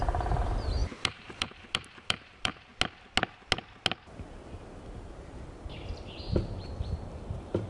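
A carved wooden tap being hammered into a birch trunk with a mallet: nine sharp knocks, about three a second, that stop short.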